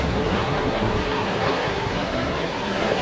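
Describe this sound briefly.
Sea waves washing in and breaking against the rocks of a jetty, a steady churning surf with no letup.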